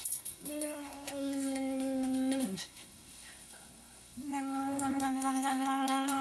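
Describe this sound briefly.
A voice holding two long, steady, howl-like notes.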